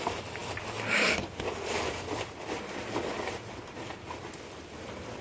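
Guinea pigs quietly rustling and chewing hay, with faint scattered clicks and one short, louder rustle a little over half a second in.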